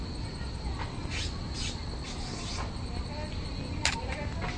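A dog gnawing a bone, giving a few short scratchy crunches, over a steady high insect drone, with a sharp click about four seconds in.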